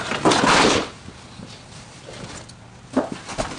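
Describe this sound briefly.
Old floor mat and its backing padding being torn and dragged up off a rusted car floor pan.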